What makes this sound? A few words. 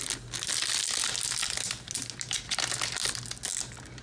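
foil wrapper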